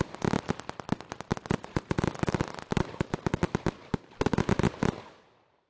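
A 1.4G salute firework cake firing a rapid string of sharp bangs, several a second. It stops a little past four and a half seconds in with a short fading crackle as the cake finishes.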